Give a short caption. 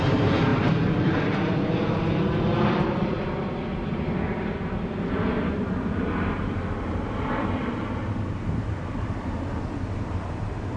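Boeing 737-800's twin CFM56-7B turbofan engines at climb thrust as the jet passes overhead after takeoff.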